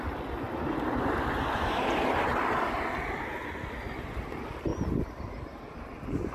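A car passes the bicycle, its tyre and engine noise swelling to a peak about two and a half seconds in and then falling in pitch as it pulls away. Wind noise is on the microphone, with a couple of short knocks about four and a half seconds in.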